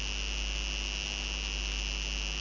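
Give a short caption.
Steady electrical mains hum with a constant high-pitched whine, unchanging throughout.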